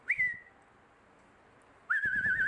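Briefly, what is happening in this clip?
A person whistling close to the microphone.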